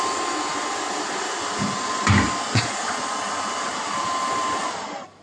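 Haier SWR Pathfinder robot vacuum cleaner running steadily, a whirring hiss with a thin steady whine. Two sharp knocks about half a second apart come midway as it bumps among the chair legs. Near the end its motor cuts off suddenly.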